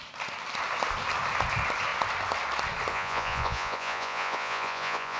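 Audience applauding, starting suddenly and holding steady.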